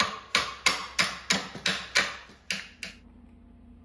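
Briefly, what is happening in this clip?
Arc welding of the steel gearbox mount brackets onto the car's chassis frame: a steady hum with a few sharp clicks.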